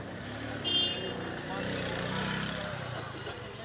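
Street babble of a crowd of pedestrians, with a car's engine passing close by and swelling over a couple of seconds. A brief high-pitched sound about a second in.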